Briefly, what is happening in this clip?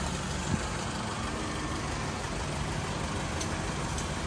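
A vehicle engine idling close by: a steady, low, even hum, with a few faint clicks over it.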